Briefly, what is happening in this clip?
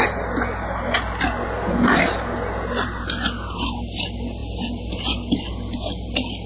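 Metal scrapers scraping and tapping across the steel cold plate of a rolled-ice-cream pan, spreading a thin layer of ice cream mixed with crushed cookies flat as it freezes.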